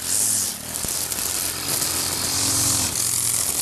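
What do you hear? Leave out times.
Stihl KM 130 string trimmer's small engine running at cutting speed, the nylon line hissing as it whips through grass.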